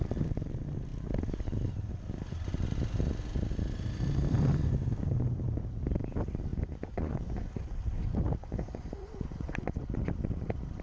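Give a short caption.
Motorcycle riding along: wind buffets the mounted camera's microphone over the engine's low running note, which grows stronger in stretches and eases off in between.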